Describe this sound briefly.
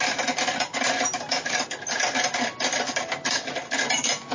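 Rapid, irregular clicking and rattling of metal parts as the lid on top of a gumball machine's globe is twisted and handled.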